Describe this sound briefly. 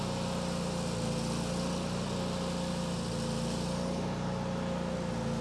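Gasoline engine of a Miller Bobcat engine-driven welder-generator running at a steady speed, a constant loud drone with a steady whine on top.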